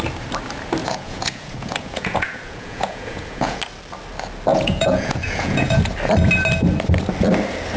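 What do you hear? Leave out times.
A newborn piglet slurping milk from a shallow dish.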